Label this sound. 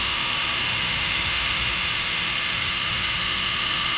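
hair trimmer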